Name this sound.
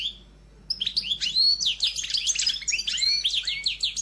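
songbird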